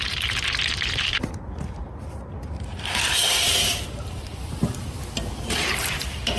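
Sizzling that cuts off about one and a half seconds in. Then a loud, brief rush and rattle as raw popcorn kernels are poured into the hot oiled cast-iron kazan, followed by a few light clicks and scrapes of a wire skimmer spreading the kernels over the metal.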